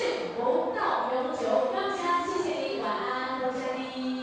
Daren St., Tamsui Dist., Taiwan - Karaoke
Folk Evening party, Dinner Show, Host, Karaoke
Zoom H2n Spatial audio
New Taipei City, Taiwan, 11 June 2016